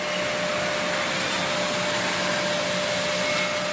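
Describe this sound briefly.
Woodmaster WM-200B double-end CNC tenoning machine running. Its two spinning cutter heads mill tenons onto the ends of wooden pieces.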